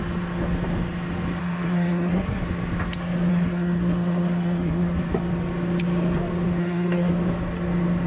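Party fishing boat's engine droning steadily with a constant low hum, over water washing against the hull, with a few sharp clicks.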